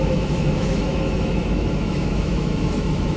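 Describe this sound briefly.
Dubai Metro train running, heard from inside the car.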